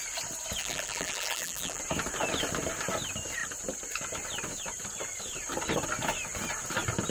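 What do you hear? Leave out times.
Many short, high, falling chirps from birds, overlapping, over frequent rustling and knocks.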